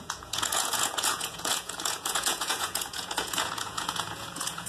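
Plastic snack packet crinkling as it is handled and snipped open with scissors: a steady run of irregular crackles and clicks.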